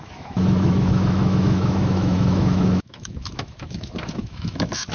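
A boat's outboard motor running steadily with wind and water noise, loud, starting about half a second in and cut off suddenly about three seconds in. After it come quieter scattered clicks and knocks.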